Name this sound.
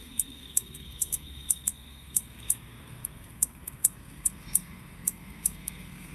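watchmaker's tool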